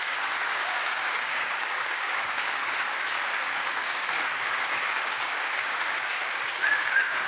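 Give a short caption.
Audience applauding steadily.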